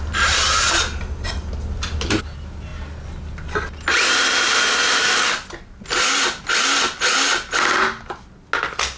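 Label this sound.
power drill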